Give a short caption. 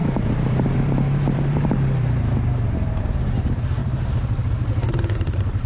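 Engine of an off-road vehicle running steadily while trail riding, with a dense, even low drone of firing pulses.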